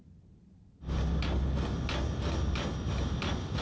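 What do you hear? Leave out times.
A DB class 065 steam tank locomotive blowing off steam.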